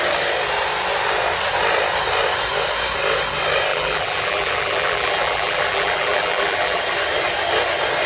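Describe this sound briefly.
Cordless drill spinning a scrub brush against a vinyl door panel.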